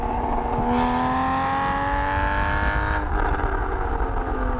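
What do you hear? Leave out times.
Porsche 981's flat-six engine heard through a Soul Performance valved exhaust, its pitch rising and falling again and again as the car accelerates and backs off through a run of bends.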